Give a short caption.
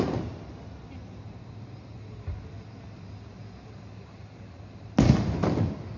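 Aerial firework shells bursting in the distance.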